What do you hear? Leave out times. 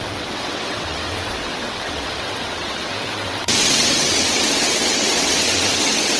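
Khlong Lan waterfall crashing onto rocks.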